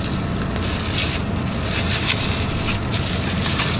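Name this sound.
plastic bag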